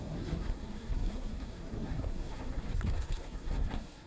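Hardtail mountain bike ridden fast down a dirt singletrack: wind buffeting the camera microphone with a heavy rumble, tyres running over dirt, and frequent rattling clicks and knocks from the bike over the bumps. The rumble swells about a second in and again near the end.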